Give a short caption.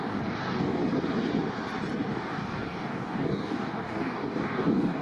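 Bombardier CRJ-900 regional jet's two rear-mounted General Electric CF34 turbofans during the landing rollout.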